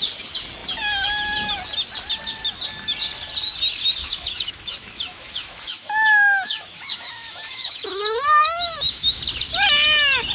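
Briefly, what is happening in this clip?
Young chickens peeping.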